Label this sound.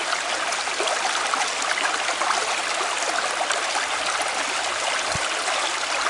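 stream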